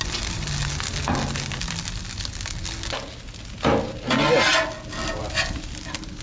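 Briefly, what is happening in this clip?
Fried rice sizzling on a Blackstone flat-top griddle while a metal spatula scrapes it across the steel and scoops it onto a plate.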